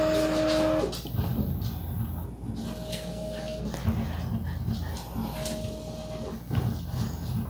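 Prusa i3 MK3S+ 3D printer's stepper motors running as the print head and bed make their start-of-print homing and calibration moves: short steady whining tones of about a second, near the start, around three seconds in and again around six seconds in, with a low motor hum between.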